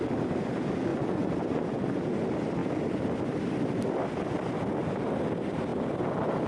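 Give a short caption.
Steady wind buffeting the microphone, over the wash of small waves breaking along the shore.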